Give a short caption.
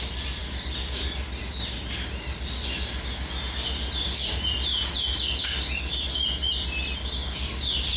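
Caged towa-towa seed finches singing: fast, continuous runs of sharp chirped notes with brief pauses, over a steady low hum.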